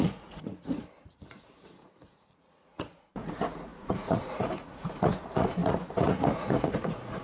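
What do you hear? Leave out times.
Long, thin wooden rolling pin rolling gözleme dough out thin on a flat surface: a rapid rumble of knocks and rubbing as the pin goes back and forth.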